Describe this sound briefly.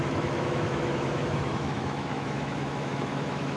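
Suzuki Cultus engine idling steadily with the AC running, the newly fitted Denso Duet compressor engaged again just after tripping, and the electric condenser fan running.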